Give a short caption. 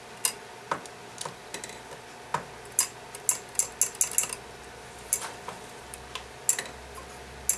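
Sharp metallic clicks and taps, irregular and in quick clusters, from hand work with a small tool on the brass strike lever and rack of a grandfather-clock movement.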